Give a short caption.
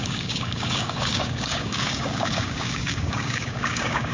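Small birds chirping over a low background hiss.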